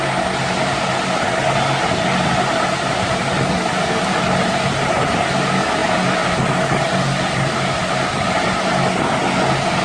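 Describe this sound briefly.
Steady machine hum: a low drone with a fainter, higher constant tone over a hiss.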